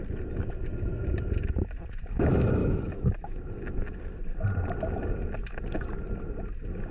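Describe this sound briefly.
Underwater sound picked up by a camera in its housing: muffled water movement and gurgling, with many scattered sharp clicks.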